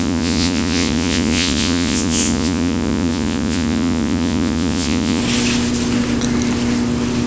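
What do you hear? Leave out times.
A steady low hum, with a few faint soft rustles of bulky yarn being pulled through crochet stitches with a plastic yarn needle.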